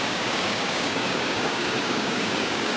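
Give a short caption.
Steady rushing noise of a waterfall, a wide curtain of water pouring into a rocky pool.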